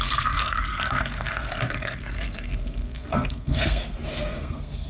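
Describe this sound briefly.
Liquid being poured and dripping in two spells, with a few light clicks of dishes in between.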